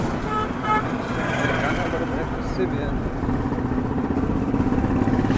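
Wind and road noise rushing past while riding in an open-sided electric rickshaw in traffic, with a few short, high horn beeps about half a second in.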